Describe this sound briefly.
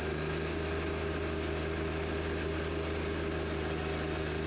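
John Deere 1025R compact tractor's three-cylinder diesel engine running steadily while driving the 47-inch snowblower.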